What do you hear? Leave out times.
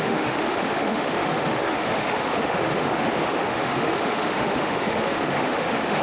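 Mountain stream rushing and splashing over rock ledges in a small cascade: a steady, unbroken rush of water.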